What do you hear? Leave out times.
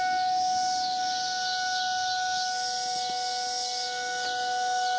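Federal Signal 2001-SRN rotating electromechanical outdoor warning siren sounding a steady tone for a severe thunderstorm warning, its loudness slowly swelling and fading as it turns.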